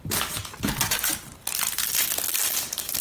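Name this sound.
card packet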